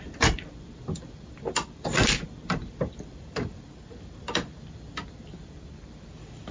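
Lego bascule bridge being lifted by hand: its plastic Lego parts give a dozen or so irregular clicks and clacks, the loudest a short clatter a little over one and a half seconds in.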